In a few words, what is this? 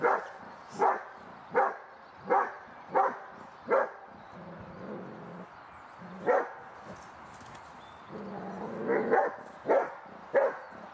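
dog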